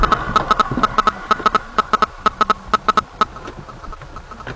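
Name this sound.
car tyres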